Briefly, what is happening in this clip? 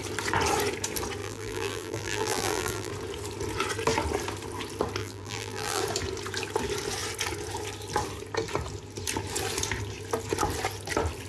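Chana dal and mutton masala being stirred in a pressure cooker: irregular scrapes and knocks of the spoon against the pot over a faint sizzle.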